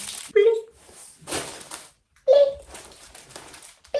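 A young woman's brief vocal sounds: a few short syllables with pauses between them, and a short hiss of noise about one and a half seconds in.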